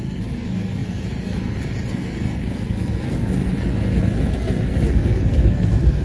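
Low engine rumble of a motor vehicle, swelling louder toward a peak about five and a half seconds in.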